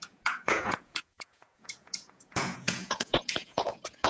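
Hands clapping in applause: a run of sharp, uneven claps.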